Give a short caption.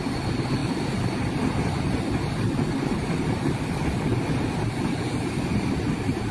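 Four-engine turboprop amphibious aircraft (AG600) running its engines while taxiing: steady loud propeller and engine noise with a thin high whine.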